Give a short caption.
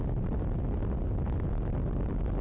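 Steady rush of wind and road noise on a motorcycle riding at speed, heard from a camera mounted on the bike, with a deep low rumble.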